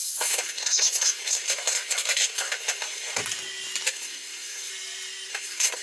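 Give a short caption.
Cordless angle grinder cutting through a steel bolt clamped in a vise, throwing sparks.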